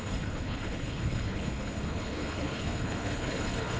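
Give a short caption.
Optical fibre fusion splicer giving a short beep.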